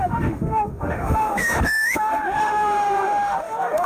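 Rugby players shouting calls around a scrum, with one long held shout. A short, shrill, steady tone cuts through about one and a half seconds in.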